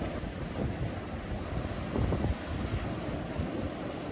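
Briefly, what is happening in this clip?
Sea surf washing and breaking over shore rocks, mixed with wind buffeting the microphone.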